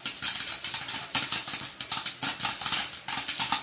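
Popcorn kernels popping in hot oil in a covered pot: a dense, irregular run of sharp pops, many each second.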